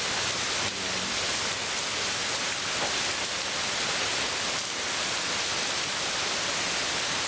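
Heavy rain pouring down steadily, a dense even hiss.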